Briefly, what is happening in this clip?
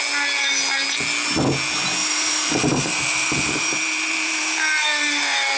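Dremel rotary tool with a sanding drum running as a steady high whine, sanding out the cap bore of a U-joint yoke ear, with scraping as the drum bears on the metal.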